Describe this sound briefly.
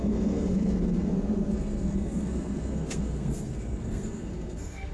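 2018 Pierce Saber fire engine's diesel engine and road noise heard from inside the cab while driving.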